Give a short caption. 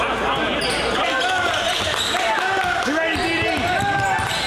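Basketball game on a hardwood gym court: sneakers squeaking in many short chirps and the ball bouncing, with players' voices mixed in.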